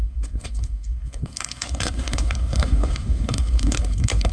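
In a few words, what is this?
crackling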